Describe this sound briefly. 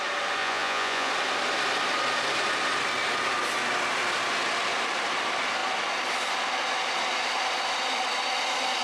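Container freight train running through the station close by: loud, steady rolling noise of the wagons.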